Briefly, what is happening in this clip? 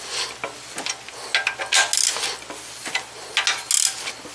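Hand ratchet clicking in short bursts as the camshaft bearing cap bolts on the cylinder head are loosened one after another, with scattered sharp metal clicks between the bursts.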